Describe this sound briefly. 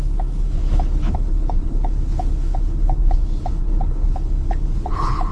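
Cabin noise of a 2021 Toyota RAV4 Hybrid driving on a snow-covered road.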